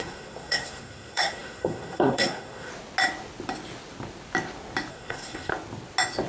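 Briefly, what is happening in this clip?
Metal spoon stirring sliced green tomatoes in starch in a glass bowl, clinking against the glass.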